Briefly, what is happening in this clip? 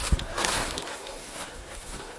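Footsteps crunching and brush swishing as someone walks through dry sagebrush.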